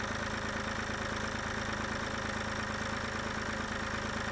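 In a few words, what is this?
tractor engine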